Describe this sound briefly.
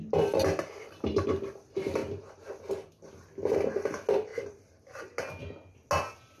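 Stainless-steel mixing bowl knocking and scraping against the rim of a heavy, thick-bottomed steel pot as a wet spiced jackfruit mixture is scraped from one into the other by hand. There is a run of clattering bumps.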